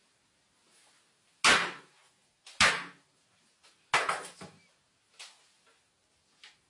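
Hammer blows on a Samsung smartphone lying on a wooden desk: two heavy strikes about a second apart, then a third that breaks into a quick cluster of knocks, and a couple of lighter knocks later on. The blows crack the phone's screen.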